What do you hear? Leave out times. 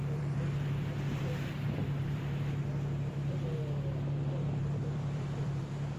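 Steady low drone of a Bosphorus cruise boat's engine heard from on board, with wind buffeting the microphone and the rush of water along the hull.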